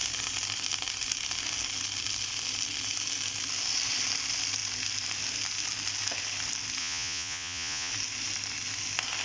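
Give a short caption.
Freshly washed spinach leaves sizzling in a hot non-stick frying pan on top of fried onions and green chillies.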